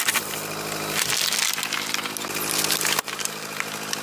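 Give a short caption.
A car's idling engine hums steadily while its tyre rolls slowly over food and plastic packaging, crushing it with crackling, crunching and squishing. The sound is several short clips joined.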